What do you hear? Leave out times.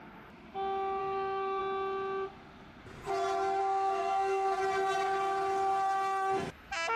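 Electric locomotive air horns sounding a rapid series of blasts, several tones at once. Short toots alternate with longer held blasts.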